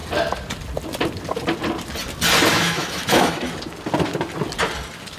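A flock of sheep milling in a yard pen: hooves shuffling and knocking on the ground, with a few short bleats. There is a louder scuffle of movement about two seconds in.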